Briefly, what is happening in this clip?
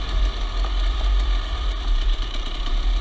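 KTM enduro dirt bike engine running under way on a dirt trail, with wind buffeting the camera microphone.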